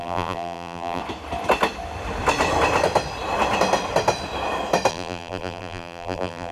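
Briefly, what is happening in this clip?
Two-car KiHa 110 series diesel railcar passing over a level crossing.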